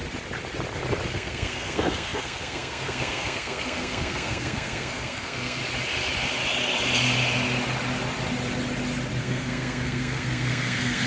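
A steady engine hum that grows louder about halfway through, over a light hiss.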